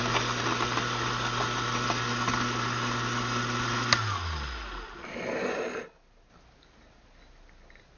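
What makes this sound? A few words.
coffee grinder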